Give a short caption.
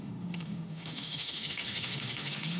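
Stiff plastic scrub brush scrubbing the wet, soapy ribbed concrete washboard of a laundry sink.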